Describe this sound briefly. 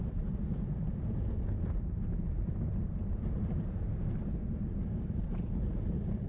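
Strong wind buffeting the microphone of a moving road bike: a loud, steady low rumble, with scattered small clicks and ticks through it.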